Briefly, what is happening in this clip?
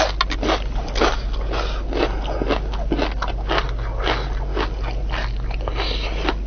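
Close-up eating sounds.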